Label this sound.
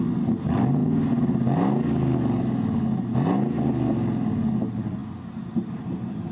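truck engine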